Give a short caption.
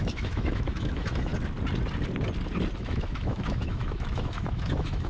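Steady rumble of wind on the microphone of a harness horse's jog cart moving along a dirt track, with the horse's hoofbeats and the cart's rattle heard as many short sharp clicks.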